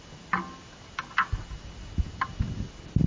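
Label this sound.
guitar handling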